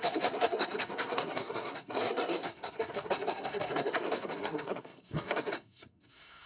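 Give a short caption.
Small hand plane shaving the edge of a thin template board in quick, short scraping strokes, taking down a bump in the curve.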